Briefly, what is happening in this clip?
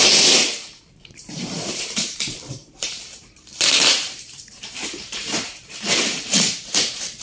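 Yellow plastic packing tape being ripped and peeled off a cardboard box.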